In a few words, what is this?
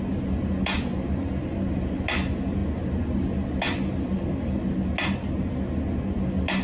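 metronome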